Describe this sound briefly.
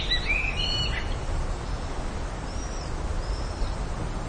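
Small songbird singing.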